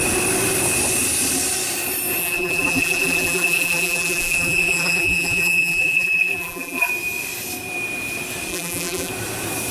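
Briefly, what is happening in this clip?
Double-stack intermodal well cars rolling past on a curve: steel wheels rumbling and clacking over the rail joints, with thin high-pitched wheel squeals that come and go as the cars take the curve.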